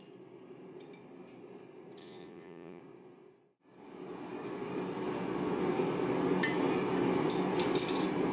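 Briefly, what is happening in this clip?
Hand hammer striking a steel punch driven into a red-hot railroad-spike hammer head on an anvil, punching the eye.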